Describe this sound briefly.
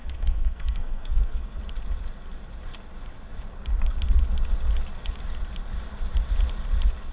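Mountain bike descending a dirt and gravel trail: tyres rolling over the rough surface, with frequent small rattles and knocks from the bike over bumps. Heavy wind buffeting on the microphone throughout.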